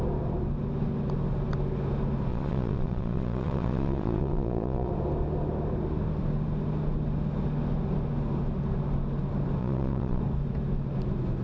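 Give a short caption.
Renault Mégane RS250's turbocharged 2.0-litre four-cylinder engine pulling hard on a race circuit, heard inside the cabin over tyre and road rumble.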